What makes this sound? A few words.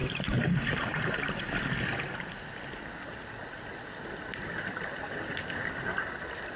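scuba bubbles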